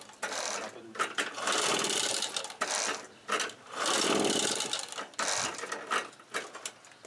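Two-stroke engine of a Motobécane moped being turned over by hard pedalling on its stand, the pedal drive and engine whirring in three long surges without firing: the spark plug cap has been left off.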